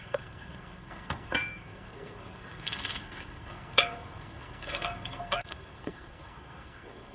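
Leaves being snapped off a green stem by hand over a stainless-steel bowl: crisp snaps and a brief crackle of leaves about two and a half seconds in, with short metallic clinks as the bowl rings, at about one and a half, three and a half and four and a half seconds in.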